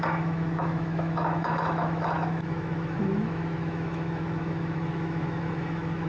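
Irregular small clicks and rattles from handling a green glass olive-oil bottle and a non-stick frying pan on a gas hob, a sharp click at the start and a quick cluster of them about one and a half seconds in. After that only a steady low hum.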